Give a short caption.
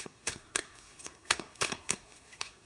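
Tarot cards being handled and laid out one by one on a cloth-covered table: a string of short sharp card snaps and slides.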